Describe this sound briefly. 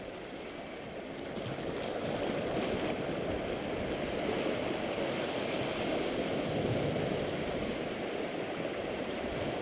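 Seawater washing and lapping against shoreline rocks.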